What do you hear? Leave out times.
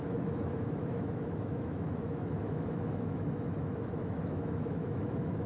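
Airliner cabin noise in cruise, heard from a window seat beside a jet engine: a steady rush of engine and airflow noise with a steady hum underneath, unchanging throughout.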